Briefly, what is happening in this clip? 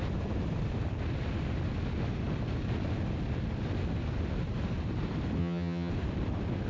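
Car driving at highway speed: steady road and tyre noise mixed with heavy wind rumble on the camera's microphone, unchanging throughout.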